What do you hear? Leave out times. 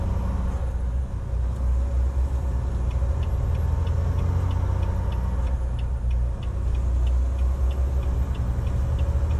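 Volvo VNL860 semi truck's diesel engine running in the cab as the truck pulls away from a stop and picks up speed.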